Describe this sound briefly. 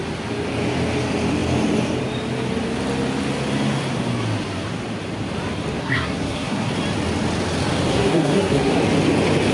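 City street traffic noise heard from a moving rider.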